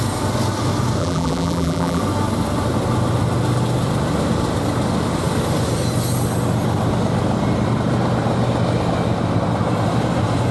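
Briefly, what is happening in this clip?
A BNSF train rolling steadily past: continuous rumble of wheels on rail under a low, even drone, with faint high wheel squeals at times.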